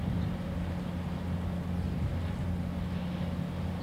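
Ship's engine running, a steady low drone with two even tones that doesn't change.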